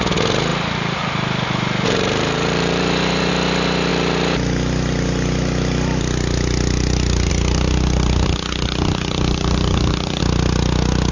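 Single-cylinder 400cc overhead-valve gasoline generator engine running steadily at high throttle through a carbon-fiber muffler. Its pitch steps to a new steady note a few times, about two and four and a half seconds in.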